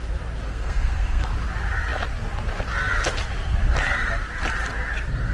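Birds calling outdoors: one loud call right at the start, then several fainter calls spread through the rest, over a steady low rumble.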